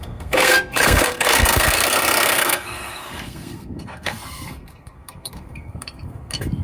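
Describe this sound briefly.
Milwaukee M18 half-inch cordless impact wrench hammering on a semi truck's torsion bar bolt.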